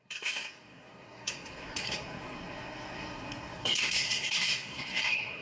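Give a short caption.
Pieces of steel plate clinking and knocking together and against a wooden board as they are handled. A few faint clinks come first.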